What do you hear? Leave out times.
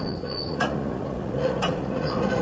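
Case 230 square baler running on a tractor's drive.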